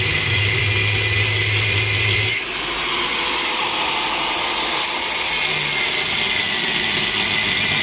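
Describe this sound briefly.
Handheld angle grinder grinding a steel seat frame, throwing sparks.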